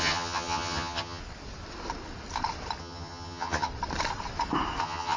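Scattered rustling and irregular light clicks and snaps of leaves, twigs and undergrowth being brushed and handled at close range.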